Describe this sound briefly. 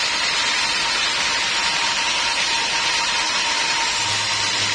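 Band sawmill running steadily.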